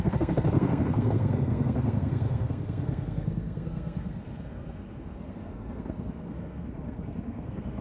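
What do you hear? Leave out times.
CH-47 Chinook tandem-rotor helicopter flying past low overhead, its twin rotors beating in a rapid steady rhythm.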